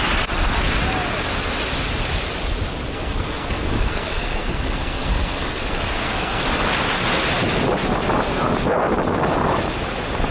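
Sea surf breaking and washing on a beach, with wind buffeting the microphone. The noise swells louder about seven and a half seconds in and again near the end.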